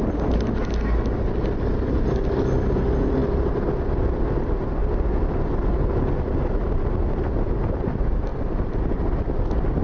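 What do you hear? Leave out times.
Motorcycle riding along a city street at about 30 to 40 km/h, its engine running steadily under a constant low rumble of wind and road noise on the camera microphone.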